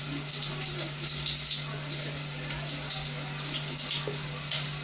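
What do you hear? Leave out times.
Kitchen knife cutting a tomato held in the hand into small pieces: a run of irregular small wet clicks and snips over a steady low hum and a hiss.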